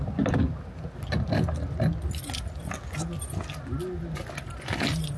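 A sharp clunk of gear being pushed into the storage compartment of a pickup's bed rack, a second knock about half a second later, then scattered crunches and clicks of footsteps on loose river pebbles.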